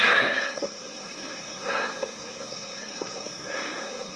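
A man breathing out hard three times, about two seconds apart, the first the loudest, catching his breath after a steep uphill walk. A steady high insect buzz runs underneath.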